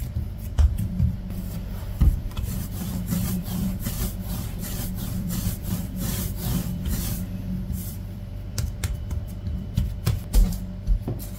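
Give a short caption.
Hands handling cookie dough on crinkling plastic wrap, with scattered soft taps and rustles. A low steady hum runs underneath.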